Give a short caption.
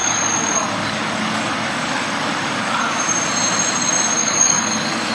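Beijing Subway train pulling in alongside an underground platform: a loud, steady rumble of the moving train.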